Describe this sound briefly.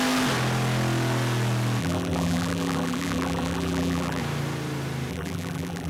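Ford 289 small-block V8 in a Mercury Comet, running on a Holley Terminator EFI throttle body, making a full-throttle baseline pull on a chassis dyno. The revs climb.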